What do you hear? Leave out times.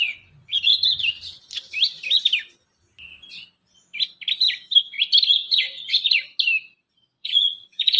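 Young prinias (prenjak) chirping in quick runs of high notes.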